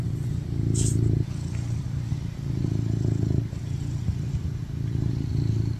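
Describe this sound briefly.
Tuxedo cat purring steadily, close up.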